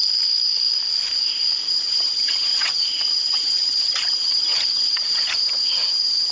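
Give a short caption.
Night insect chorus: a steady, high-pitched, two-tone shrill that runs unbroken, with scattered soft clicks and rustles of someone moving through the undergrowth.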